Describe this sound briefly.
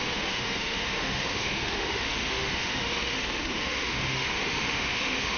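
Eurocopter AS350 Squirrel helicopter running on the ground with its main rotor turning: loud, steady turbine and rotor noise.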